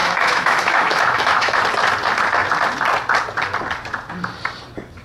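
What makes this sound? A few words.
audience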